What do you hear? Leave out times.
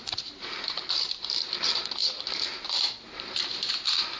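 Footsteps crunching on debris with gear rattling.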